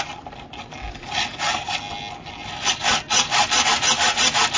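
Micro servo whirring as it swings the boat's rudder back and forth through the steering rod, in quick short strokes that settle into about five a second in the second half.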